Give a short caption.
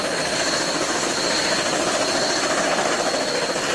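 Steam-hauled train running, heard from an open carriage window: steady rolling wheel and rail noise with a high, thin wheel squeal as the train rounds a curve.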